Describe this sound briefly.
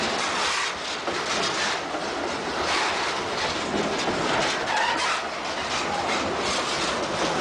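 Freight train of tank cars and boxcars rolling past close by, the wheels clattering steadily over the rail joints.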